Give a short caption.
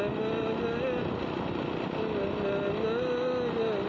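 Motorcycle engine running while riding along, its whine wavering up and down with the throttle over a steady rush of wind and road noise.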